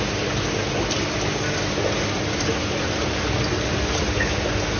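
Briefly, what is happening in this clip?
Steady splashing of running water, with a steady low hum underneath.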